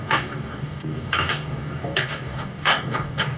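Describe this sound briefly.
Kitchen utensils and dishes clinking and knocking.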